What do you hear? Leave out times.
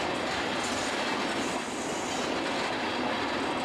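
Train riding along the track, heard on board: a steady rolling rattle of wheels on rail, broken by many irregular clicks and knocks.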